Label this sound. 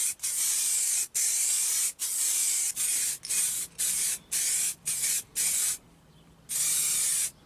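aerosol spray can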